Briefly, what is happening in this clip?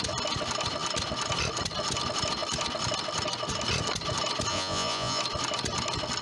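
Fairbanks-Morse Z headless hit-and-miss stationary engine running.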